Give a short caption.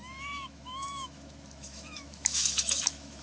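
Infant long-tailed macaque giving short, rising-and-falling coo calls.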